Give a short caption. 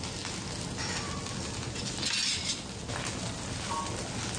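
Dosa batter and ghee sizzling steadily on a hot tawa over high gas, with a spatula knocking and scraping against the pan now and then.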